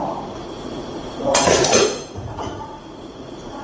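Metal cooking pots clattering against each other as they are washed, with one loud clanging burst about one and a half seconds in that rings briefly.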